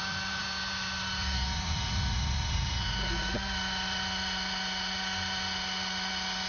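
Electric drill running at a steady speed with an even motor whine, boring a 3/16-inch hole through a drill guide plate into a Chrysler 727 automatic transmission valve body.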